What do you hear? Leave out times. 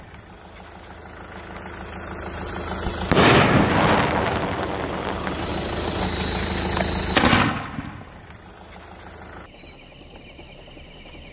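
Sony Fireworks 'Denmark' sky shot firing its medium aerial shells.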